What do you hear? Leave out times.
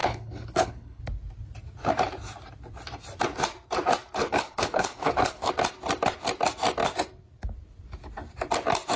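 Quick runs of sharp clicks and taps from fingers handling the hard plastic body of a Tonka toy ambulance, with short pauses between runs.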